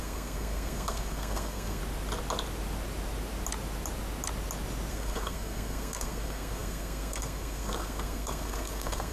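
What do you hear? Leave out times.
Computer keyboard typing and mouse clicks: scattered, irregular keystrokes and clicks while parameter names are entered in the software, over a steady low hum.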